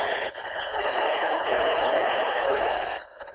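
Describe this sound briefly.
Midland weather alert radio's speaker giving out hissy static from a weak weather-band signal, dropping out briefly a few times.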